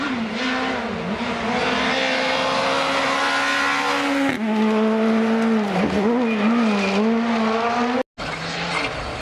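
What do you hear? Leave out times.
Rally cars driving flat out on a gravel stage, one after another: each engine revs high, drops and climbs again through gear changes and lifts for corners. The sound breaks off abruptly several times as one car's pass gives way to the next.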